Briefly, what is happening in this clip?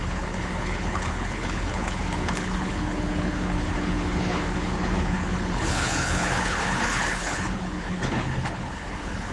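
Tigercat 234B log loader's diesel engine running steadily under load as the grapple swings logs.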